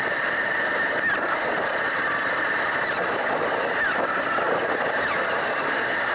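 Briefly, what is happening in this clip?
Radio-controlled car's motor and drivetrain whining steadily as it drives along, picked up close from a camera mounted on the car, with small rises and falls in pitch.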